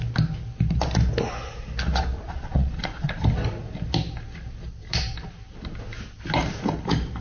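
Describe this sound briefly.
Irregular light metal clicks and clinks with dull knocks as a Honda CRF80 dirt-bike transmission's gears and shafts are handled and slid into the engine's left crankcase half.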